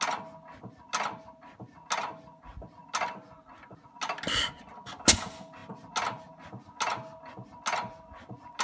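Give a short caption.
7 hp Monitor upright hit-and-miss engine running on its first run after years of sitting idle.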